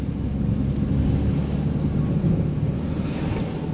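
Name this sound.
car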